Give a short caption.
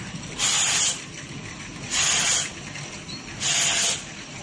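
Rotary ampoule washing machine running.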